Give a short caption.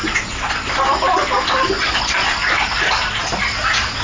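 Chickens clucking in short, scattered calls, over a steady faint high-pitched hiss.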